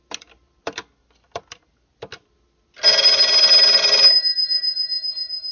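Four quick presses on the ivory Cortelco 2500's touch-tone keypad, dialing another extension. About three seconds in, the black rotary desk telephone's mechanical bell rings loudly for just over a second, then rings out and fades.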